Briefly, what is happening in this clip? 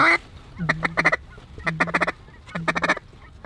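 Mallard duck call blown by a hunter.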